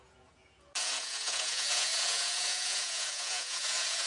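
Electric angle grinder grinding steel: a short lull, then it cuts in suddenly about a second in with a steady high hiss and a motor whine that dips slightly as the disc bites.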